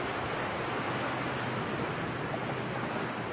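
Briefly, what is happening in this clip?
Steady rushing wash of ocean surf, an even noise without distinct breaks.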